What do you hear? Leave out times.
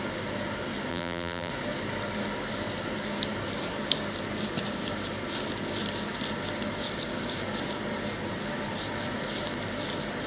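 Paper banknotes being flicked through and counted by hand: scattered faint paper flicks and rustles over a steady background hum.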